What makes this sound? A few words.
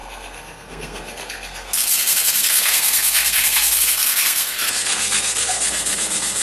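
sandpaper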